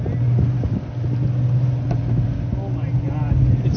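A boat's motor running steadily with a low drone, wind buffeting the microphone, and faint voices near the end.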